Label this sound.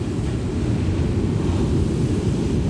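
surf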